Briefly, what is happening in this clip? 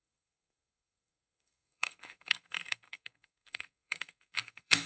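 Plastic clicking and clattering as a DVD disc is set into its plastic case and pressed onto the centre hub.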